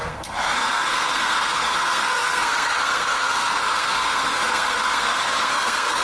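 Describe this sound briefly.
Handheld hair dryer running on its cold setting, blowing a steady rush of air down into a sewing machine's upper channels to clear dust.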